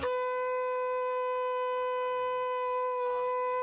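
A conch shell (shankha) blown in one long, steady note that sets in a moment after a brief pause.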